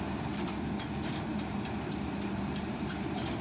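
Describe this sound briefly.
Horizontal directional drilling rig's diesel engine running steadily as the rig rotates and pushes drill pipe into the bore, with many sharp metallic ticks over the engine noise.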